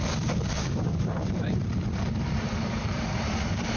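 Wind rumbling on the microphone over busy city street traffic, with a double-decker bus running close by.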